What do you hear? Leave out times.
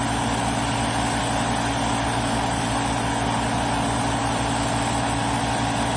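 Skid-steer loader's engine running steadily at a constant speed, a low drone.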